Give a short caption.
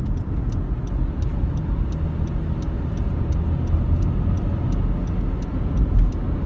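Steady low rumble of tyre and engine noise inside a car's cabin at expressway speed.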